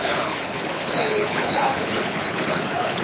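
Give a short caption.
Ride noise inside a vintage electric trolley car in motion: a steady running rumble with indistinct voices of other riders.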